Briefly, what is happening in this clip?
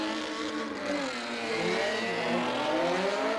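Nissan 240SX drift car sliding sideways under power, its tyres squealing continuously. The engine revs up and down, with a few brief dips in its note.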